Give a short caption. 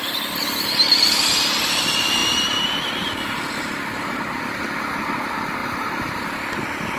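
Steady outdoor background noise.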